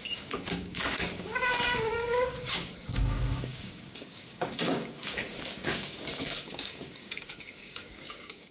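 Hotel room door with a keycard lock being unlocked and pushed open: a run of clicks and knocks from the lock and handle, a single drawn-out squeal about two seconds in, and a dull thump a little after three seconds.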